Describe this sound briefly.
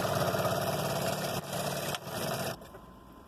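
A scroll saw running, its reciprocating blade cutting through a wooden block with a paper pattern on it, a steady mechanical buzz.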